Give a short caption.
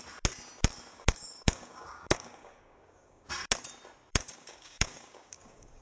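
Semi-automatic pistol shots.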